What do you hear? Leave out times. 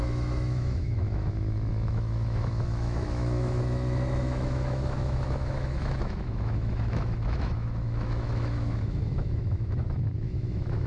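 Motorcycle engine running on the road, its pitch rising and falling as the revs change.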